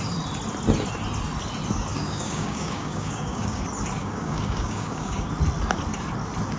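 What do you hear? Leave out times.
Steady, high-pitched insect trilling that pulses rapidly, over a low rumble of background noise, with a few brief knocks.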